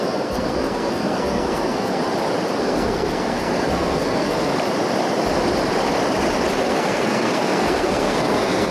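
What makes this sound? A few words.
river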